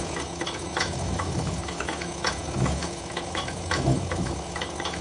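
Century-old bench lathe turning slowly on its V-belt pulley drive, its electric motor run at low speed from a frequency drive (VFD): a low hum from the motor's vibration, which is pronounced at this low speed, with light, irregular ticking throughout.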